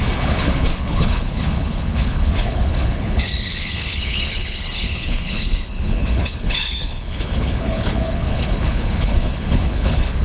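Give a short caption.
Freight train cars rolling past: a steady low rumble and wheel clatter on the rails.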